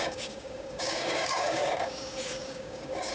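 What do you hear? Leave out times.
Felt-tip permanent marker drawing on paper, faint short scratchy strokes with pauses between them as circles and small features are drawn, over a faint steady hum.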